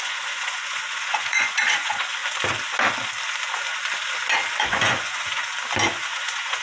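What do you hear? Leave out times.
Soybean sprouts sizzling in an oiled frying pan, a steady hiss.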